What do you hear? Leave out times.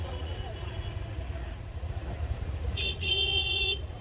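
Open-air riverside ambience.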